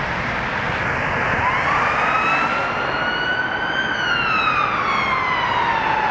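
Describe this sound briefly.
Scania P280 fire engine's siren on a slow wail.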